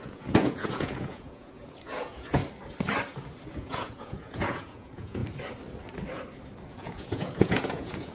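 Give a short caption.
A dog at play with a toy, making short, irregular bursts of vocal noise mixed with knocks and scuffles of movement.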